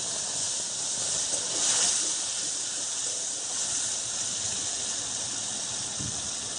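Wet spice paste of ground green chilli, ginger and spice powders sizzling loudly in hot oil in a wok as it is fried and stirred, the water in the paste spitting and steaming in the oil. The sizzling stops abruptly near the end.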